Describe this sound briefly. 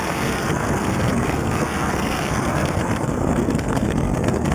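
Mitsubishi Lancer Evo 3 rally car at speed on a gravel stage, heard from a camera on its bonnet: its turbocharged four-cylinder engine running under load and tyres on loose gravel, buried in heavy wind noise on the microphone.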